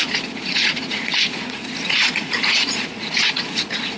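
Thin paper napkin layers crinkling and rustling as they are peeled apart and pulled up by hand, in several short, irregular rustles.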